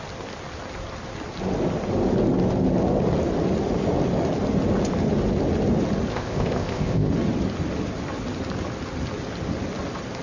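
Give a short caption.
Strong wind gusting through oil palm fronds and rumbling on the microphone.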